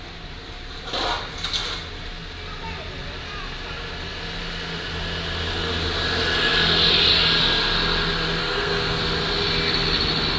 Small street, Traffic sound, Vendors